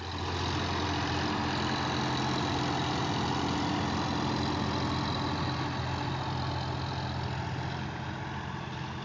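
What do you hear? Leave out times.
Sonalika DI 50 RX tractor's diesel engine running steadily under load while its rear rotary tiller churns dry soil.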